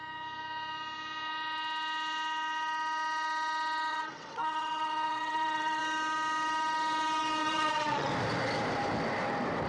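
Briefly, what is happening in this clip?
Ganga Gomti Express passing on the adjacent track. Its locomotive horn sounds a long multi-tone blast that grows louder as it approaches.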